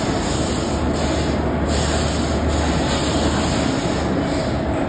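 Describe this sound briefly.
WAP-4 electric locomotive running at the platform: a steady low hum under a broad noise.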